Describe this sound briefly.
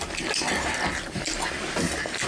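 Close-miked eating sounds: wet chewing and lip-smacking from two people eating rice and dal by hand, with irregular clicks. Fingers work the rice on metal plates.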